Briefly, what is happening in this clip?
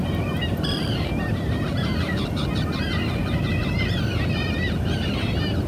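A flock of birds calling, with many short wavering calls overlapping, over a steady low rumble.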